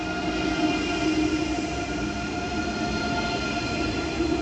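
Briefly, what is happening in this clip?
Deutsche Bahn ICE high-speed train running past close by.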